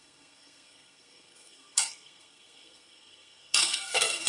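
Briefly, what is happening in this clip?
Stainless steel lid being set onto a steel pot of milk on a gas stove.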